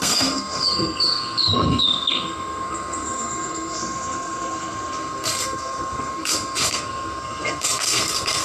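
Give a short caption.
Electric arc welding on a steel gate frame: short bursts of arc crackle.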